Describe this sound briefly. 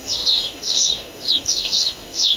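Small birds chirping.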